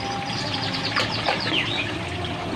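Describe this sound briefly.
Pond water trickling and splashing as a crowd of koi churn at the surface, with birds chirping now and then.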